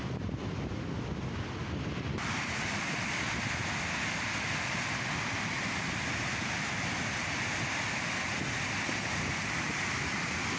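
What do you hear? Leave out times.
Glacier-fed mountain river rushing over boulders.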